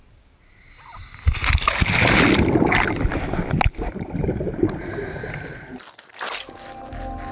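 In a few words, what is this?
water splash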